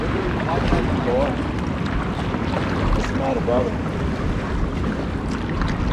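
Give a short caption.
Kayak paddling on open water: water sloshing and paddle strokes around the hull, with wind rumbling on the microphone. Faint voices come through at times.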